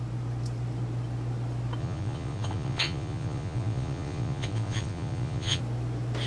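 A steady low hum, with a few light metallic clicks as a greased first-reverse slider gear is slid by hand onto the splined main shaft of a Borg-Warner T90 transmission. The sharpest click comes about two and a half seconds in.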